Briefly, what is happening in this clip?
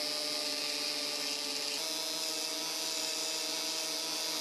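A small rotary tool with a cut-off disc whining as it cuts a slot into a copper fitting held in a vise, its pitch dipping and recovering as the disc bites.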